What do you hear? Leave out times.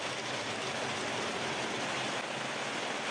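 Angle grinder fitted with a 40-grit sanding disc, sanding a rough cedar board, running steady and loud.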